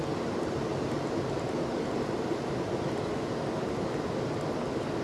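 Steady rushing of a flowing river over rocks: an even noise that does not change.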